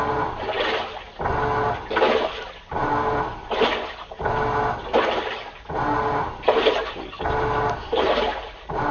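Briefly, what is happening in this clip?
Insignia washing machine working a load on a quick wash cycle.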